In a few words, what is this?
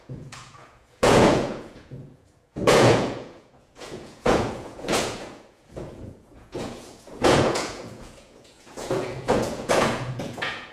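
door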